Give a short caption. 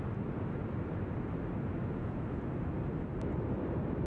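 Kilauea lava fountains erupting from the summit vents.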